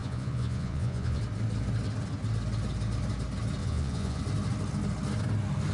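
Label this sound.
car engine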